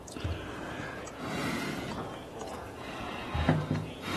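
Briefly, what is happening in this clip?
A man breathing heavily through his nose as he eats, with a few light clicks and taps of a fork against a plate.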